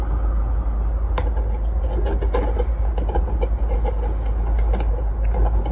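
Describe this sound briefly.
Small screwdriver turning a machine screw through a crimp lug into the flange of a brass antenna connector: faint scattered metal clicks and scrapes.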